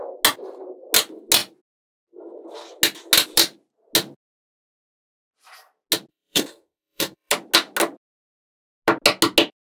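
Small magnetic balls snapping onto one another in a string of sharp, irregular clicks, coming more thickly in the second half, with a softer scraping noise between some of them.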